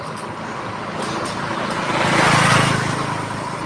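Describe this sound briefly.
Road traffic: several motor vehicles driving past one after another, each swelling up and fading away.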